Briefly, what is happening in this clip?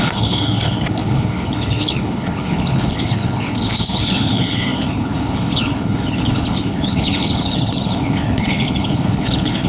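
Small wild birds singing outdoors, with quick chirps and fast even trills, over a steady low hum.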